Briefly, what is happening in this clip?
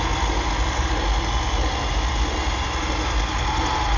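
Loud, steady deep rumble filling a concert arena as the show opens.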